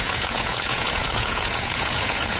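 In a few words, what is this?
rain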